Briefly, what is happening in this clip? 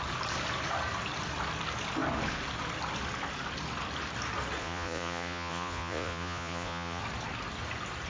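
Steady trickling of water from a small decorative tabletop fountain.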